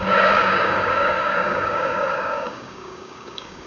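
A woman's long, soft exhale, a deliberate deep breath out in a relaxation breathing exercise, lasting about two and a half seconds and fading away.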